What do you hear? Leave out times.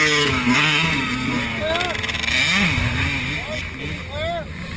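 Dirt bike engines revving up and down, their pitch rising and falling in short arcs.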